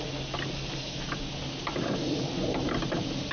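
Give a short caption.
Steel pipe wrench clanking against the fittings of steel propane cylinders.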